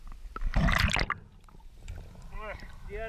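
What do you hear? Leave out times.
A person at the water's surface laughing in quick repeated bursts.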